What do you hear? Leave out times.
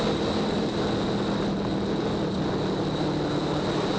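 Dirt-track race car engine heard from inside the cockpit under racing throttle.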